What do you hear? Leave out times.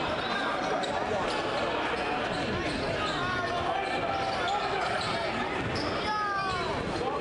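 Live gym sound of a basketball game: the ball dribbling on the hardwood floor, sneakers squeaking, and steady crowd chatter echoing in a large hall.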